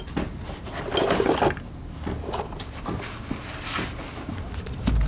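A few light knocks and clatters: a sharp one at the very start, then a short cluster about half a second in, with faint scattered clicks after.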